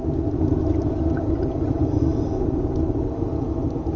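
A steady low underwater rumble, an even drone with a faint steady hum in it.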